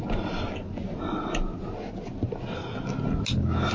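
Handling of a quilted dog seat cover and its headrest strap: low fabric rustling with a few light clicks, and a sharper click about three and a half seconds in as the strap's plastic clip snaps shut around the headrest.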